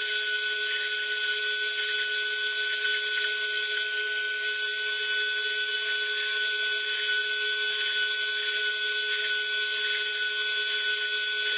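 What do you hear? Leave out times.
Small power drill running steadily as it bores window holes in a plastic model's hull, a constant high-pitched whine with several tones.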